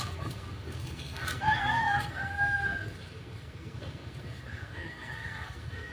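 A rooster crowing, one crow of about a second and a half about one and a half seconds in, then a fainter crow about four and a half seconds in.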